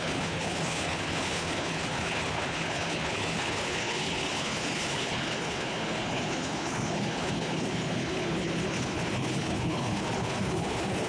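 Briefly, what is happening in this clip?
Jet engines of a Boeing 737 running steadily on the ground, a continuous drone with a thin high-pitched whine over it.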